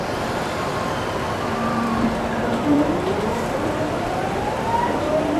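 GTO-VVVF inverter and MT68 traction motors of a JR 209 series 3100 electric train whining as it pulls away and accelerates, heard from inside the car. A steady tone steps up in pitch about two seconds in, then whines climb steadily in pitch through the second half.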